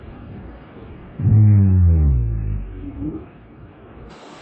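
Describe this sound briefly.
Creek water running steadily, broken by a man's two wordless exclamations that fall in pitch.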